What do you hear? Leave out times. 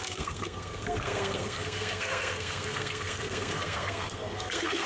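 Water pouring and sloshing in a steel vessel as raw rice is washed, with the cloudy rinse water tipped out.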